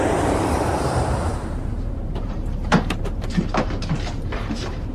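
Jet airliner passing overhead, an even rushing roar that fades out about one and a half seconds in. A steady low cabin drone follows, with a handful of short, soft knocks and taps.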